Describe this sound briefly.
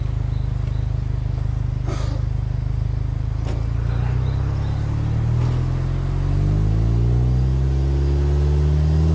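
Subaru Legacy Touring Wagon 2.0GT's turbocharged EJ20 flat-four, heard at its twin tailpipes: idling.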